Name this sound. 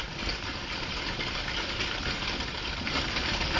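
hail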